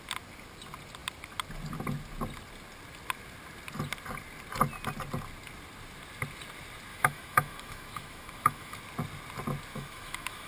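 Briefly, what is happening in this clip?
A small bird pecking at a hanging fat ball and shifting about on a wooden feeder: irregular taps and knocks on the wood, with a few short dull thumping clusters.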